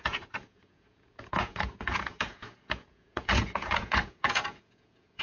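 Hard plastic clicking and knocking as a film scanner's plastic scan carriage is pried and wiggled free of its retaining clip. The clicks come in irregular clusters, loudest a little past the middle.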